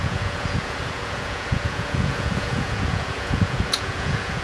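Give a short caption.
Soft rubbing and light bumps of a hand colouring with a felt-tip marker on a colouring-book page, over a steady low hum.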